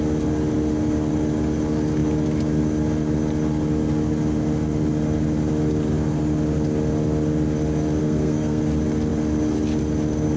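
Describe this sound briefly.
Twin Pratt & Whitney PT6A turboprop engines of a Beechcraft King Air 90 running steadily at idle, heard inside the cockpit as a loud, even propeller drone with a faint high turbine whine.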